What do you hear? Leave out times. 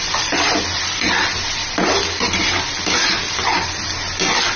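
Spatula stirring and scraping a thick dal-and-masala mixture in a hot kadai, over a steady frying sizzle, with irregular scrapes and taps of the spatula against the pan.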